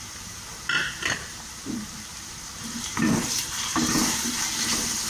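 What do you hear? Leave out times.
Onions sizzling in oil in a metal kadai with ginger-garlic paste, stirred and scraped with a wooden spatula. The spatula knocks against the pan many times.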